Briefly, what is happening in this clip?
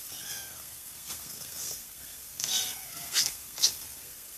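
Five-week-old kittens mewing again and again as they crowd in to nurse.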